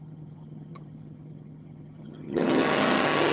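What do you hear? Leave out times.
Supercharged Ford F-150's 5.0 V8 running with its header exhaust cutouts open.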